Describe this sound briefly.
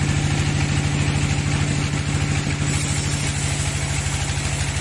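Sawmill band saw running steadily, its blade cutting lengthwise through a long log, over a steady low hum from the saw's drive.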